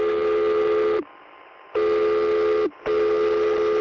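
Fire-brigade dispatch alarm tone sounding in three long blasts, each a steady chord of several pitches that droops downward as it cuts off.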